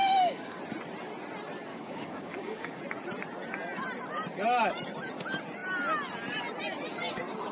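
Shouted calls from players and onlookers across a soccer field over a steady outdoor background, with one loud drawn-out shout just after the start and another, the loudest, about four and a half seconds in, and a few fainter calls after it.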